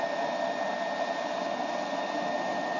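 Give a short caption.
BioLite camp stove's built-in fan blowing air into the fire of a burning oil-soaked cotton pad.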